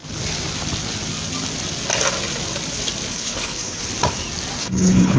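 Stunt scooter wheels rolling and grinding over stone paving, a rough crackling hiss with two sharp clacks of the scooter hitting the ground or ledge. Near the end a louder, steady low hum comes in.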